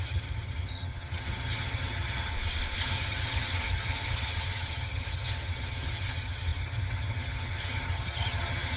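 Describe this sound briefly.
Wind rushing over the camera microphone of a paraglider in flight.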